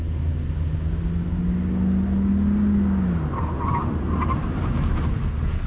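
Honda Civic RS Turbo's 1.5-litre turbocharged engine pulling hard with a rising note, then cutting off about three seconds in as the car brakes hard. Brief tyre squeals follow as it stops, over a steady rumble of road and wind.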